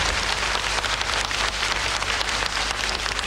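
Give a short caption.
Audience applauding: a dense, even crackle of clapping that eases slowly.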